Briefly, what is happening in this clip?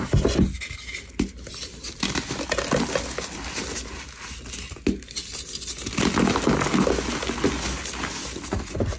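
Gym chalk being crushed by hand: dry crunching and crackling as chunks break between the fingers and powder sifts down.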